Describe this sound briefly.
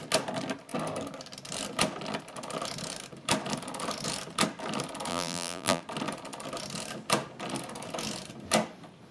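Mercedes-Euklid Model 29 mechanical calculator, casing off, worked turn after turn by its hand crank. Its proportional-lever toothed racks and gears rattle through each cycle.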